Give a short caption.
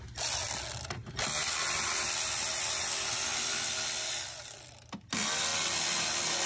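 Cordless power ratchet running in three goes.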